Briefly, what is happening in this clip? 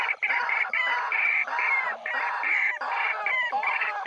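White-breasted waterhen territorial call played back as a lure.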